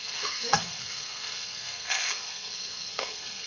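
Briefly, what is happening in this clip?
A few sharp clanks and clatters of a cooking utensil against a frying pan.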